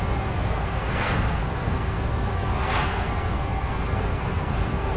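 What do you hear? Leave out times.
A truck driving on the road.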